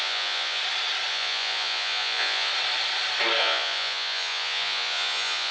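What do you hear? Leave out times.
Steady radio static hiss from a handheld radio.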